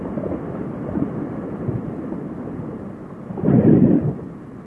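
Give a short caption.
Wind rumble on a motorcycle helmet's Bluetooth intercom microphone while riding at road speed, dull and muffled.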